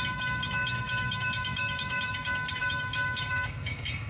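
Railroad crossing bells ringing in rapid, even strokes while the crossing gate arms lower. The bells stop a little before four seconds in, as the gates come down. A steady low rumble runs underneath.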